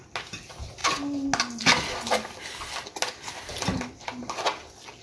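Close-up eating: a fork clicking and scraping on a ceramic plate and chewing of rice, ground beef, kimchi and crisp lettuce, heard as irregular clicks and crunches. A few brief pitched vocal sounds come in the background.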